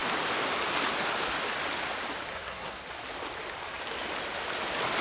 Small beach, Sound of the waves, Rode NT4+Zoom H4n
11 July 2012, ~09:00